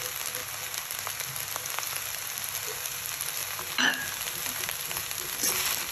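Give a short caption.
Rice and spinach sizzling in a hot stainless steel pan while being stirred and turned over, with a steady hiss and a few sharp scrapes of the utensil against the pan.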